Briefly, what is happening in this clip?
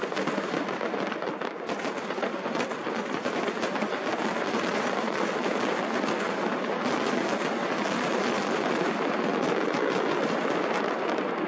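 Aerial firework shells bursting in a dense, rapid barrage of bangs and crackles.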